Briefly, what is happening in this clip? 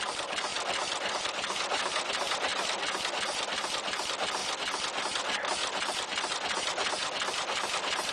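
Automatic through-hole component insertion machine running, its insertion head clattering in a rapid, even rhythm as it cuts and inserts taped components into a circuit board.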